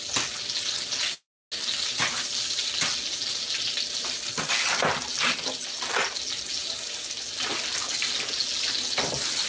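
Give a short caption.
Kitchen tap running steadily into a sink.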